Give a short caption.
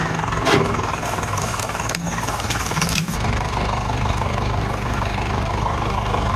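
Compact tractor engine running steadily, its note shifting a few times.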